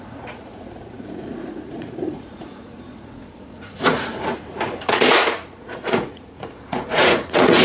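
A plastic gallon milk jug scraped and knocked as it is pulled out of a refrigerator door shelf, in a run of loud scraping rustles from about three and a half seconds in. A faint steady hum underlies the quieter first half.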